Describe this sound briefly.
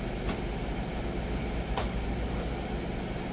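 Steady droning hum of large wall-mounted gym fans, with a few sharp smacks of kicks and punches landing on gloves and shin guards scattered through it.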